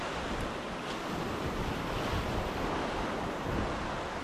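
Ocean surf washing and breaking over rock ledges, a steady rush of water, with wind buffeting the microphone.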